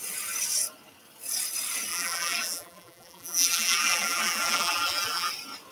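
Turning gouge cutting spinning wood on a lathe, taking three hissing cuts of shavings, the last the longest and loudest.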